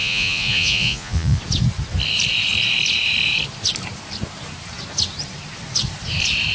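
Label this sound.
insects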